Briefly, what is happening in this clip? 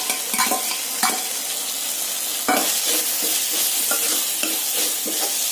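Ivy gourd slices sizzling in hot oil in a steel kadai while a steel spoon stirs and scrapes them, with a steady hiss broken by frequent clicks and short metallic rings of spoon on pan.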